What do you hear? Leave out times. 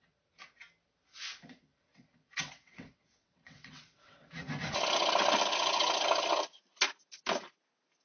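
Fine-toothed hand saw cutting a wooden dowel plug flush with a wooden vice jaw: stretches of rapid rasping scraping.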